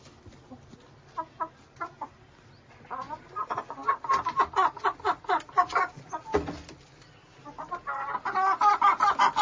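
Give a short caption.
Giriraja hens clucking in several runs of rapid, repeated clucks.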